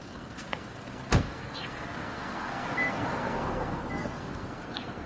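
City street traffic sound. A single loud thump comes just under one and a half seconds in, then the noise of a passing car swells and fades.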